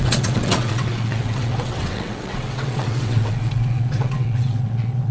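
Otis hydraulic elevator running, a steady low hum as the car starts up and rises, with a few quick clicks in the first second.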